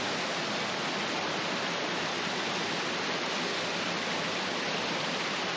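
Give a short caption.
Minnehaha Falls rushing steadily as whitewater pours down stepped rock ledges. The falls are running full after a heavy rainstorm the day before.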